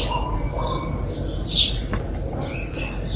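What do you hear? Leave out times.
Birds calling.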